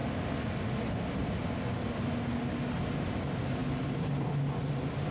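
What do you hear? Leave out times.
Interior running noise of a JR Central 211 series electric train's motor car moving at low speed just after departure.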